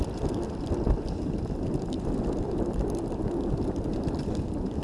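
Wind buffeting the microphone on an open boat, a low steady rumble, with one sharp thump about a second in.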